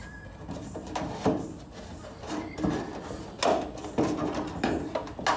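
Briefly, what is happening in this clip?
Metal rain gutter sections knocking and clanking as two lengths are pushed and worked together by hand into an overlapping joint.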